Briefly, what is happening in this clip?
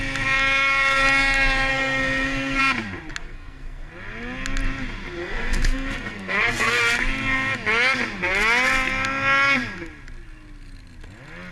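Snowmobile engine working through deep powder.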